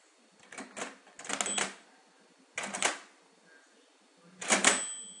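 Toy cash register keys pressed in three quick clusters of mechanical clacks, ringing up a sale, with a short ringing tone after the second and third.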